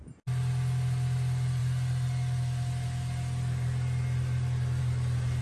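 Acura RSX's four-cylinder engine running steadily through its aftermarket Greddy exhaust, a loud even drone that starts abruptly just under half a second in.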